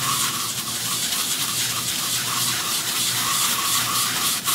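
The bristle brush built into a Method Stain Remover bottle scrubbing back and forth on carpet: a steady, scratchy brushing that turns into quick separate strokes near the end.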